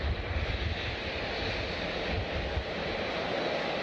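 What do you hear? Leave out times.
Passenger airliner's engines running with a loud, steady roar.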